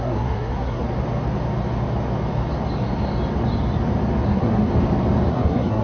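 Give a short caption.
Steady outdoor hum of distant traffic and machinery.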